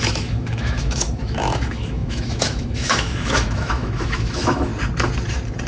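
Photobook pages being turned by hand: soft paper rustling with a few short, sharp flicks as each page is lifted and laid over.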